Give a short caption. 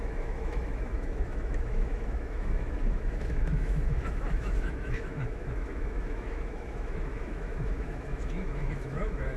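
Four-wheel-drive vehicle crawling along a rough dirt canyon trail, heard from inside the cab: a steady low engine and drivetrain rumble, with a few knocks from bumps in the track.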